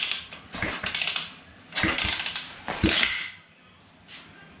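Xpro X26 125cc pit bike being kick-started: four kicks about a second apart, each a short mechanical spin of the kickstart gearing turning the engine over. The engine turns over but does not fire.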